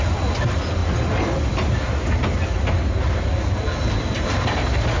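Heritage steam train's carriages rolling along the track: a steady low rumble with scattered clicks and knocks from the wheels.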